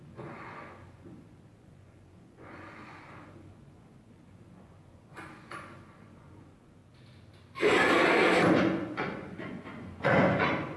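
Manual tile cutter working a ceramic floor tile: a few faint scraping strokes, then a loud scrape lasting about a second, and a sharp crack a little later as the tile is snapped along the score.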